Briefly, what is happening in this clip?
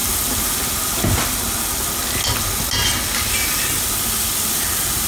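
Deep-frying vegetable oil sizzling in a cast-iron pan as fried split cakes are lifted out with a wire-mesh skimmer.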